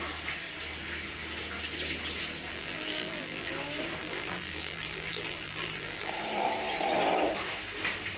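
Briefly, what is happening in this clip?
Hill myna calling in its cage: scattered short whistles and chirps.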